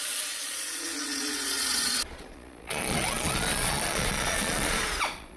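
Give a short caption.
Corded angle grinder running against steel: a steady motor whine under a grinding hiss.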